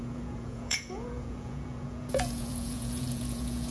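Chunks of pork sizzling on a perforated steel grill plate over charcoal. The sizzle comes in after a sharp click a little past halfway. Before that there is only a steady low hum and another click.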